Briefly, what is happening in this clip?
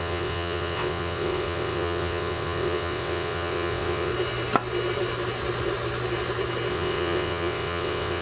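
KitchenAid Classic Plus stand mixer's motor running steadily at low speed (speed 2), its flat beater mixing cookie dough in the stainless steel bowl.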